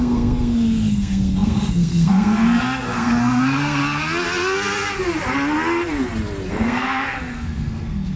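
Autocross buggy engine running hard on a dirt track, revving up and down several times as it is driven through a hairpin. It is loudest in the middle as it passes close, and fades toward the end.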